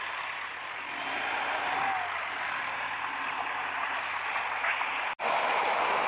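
Piper Arrow IV light aircraft's single piston engine running at low power as it touches down and rolls out, faint and partly lost in a steady hiss of wind and background noise. The sound drops out briefly about five seconds in and comes back a little louder.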